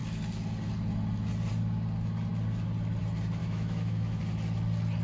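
A motor running steadily at idle, a low even hum that holds one pitch throughout, with a few faint handling ticks over it.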